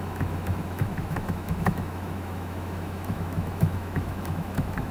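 Computer keyboard keystrokes typing a line of code: irregular sharp clicks over a steady low electrical hum.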